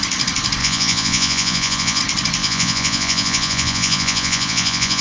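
Steady, fast, even mechanical ticking, about six to eight ticks a second, in the background.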